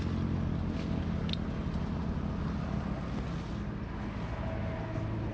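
Swarm of wild honeybees buzzing around their comb as it is cut from a tree branch: a dense, steady buzz.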